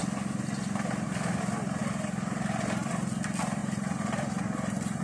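Small engine of a portable drum concrete mixer running steadily under load, a continuous low drone with fast even pulsing, while cement is loaded into the drum.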